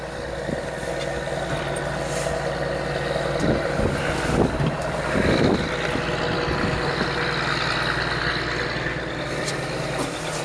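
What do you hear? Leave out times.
A fishing boat's engine idling steadily, a low even hum.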